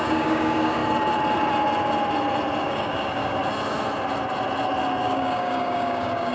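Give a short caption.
Sur-Ron Light Bee electric dirt bike riding on pavement: a steady whine from the electric motor and drivetrain over tyre and wind noise.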